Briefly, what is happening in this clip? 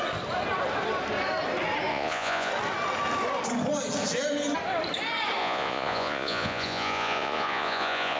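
Live basketball game sound in a gym: a basketball being dribbled on the hardwood floor and sneakers squeaking, over a steady din of crowd voices and shouts.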